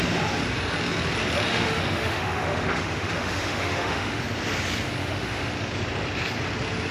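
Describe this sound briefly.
Steady drone of a ship's engine mixed with wind on the microphone and sea noise.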